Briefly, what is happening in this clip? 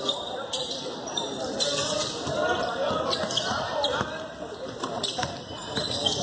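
Basketball game sounds in a school gym: a ball bouncing on the hardwood court and players running, over the chatter of spectators.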